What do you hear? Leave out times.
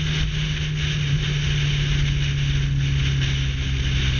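Motorcycle engine running at steady freeway cruise, with wind and tyre noise. The engine pitch rises slightly and eases back early on.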